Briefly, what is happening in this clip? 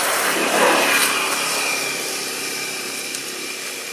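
A distant motor vehicle passing.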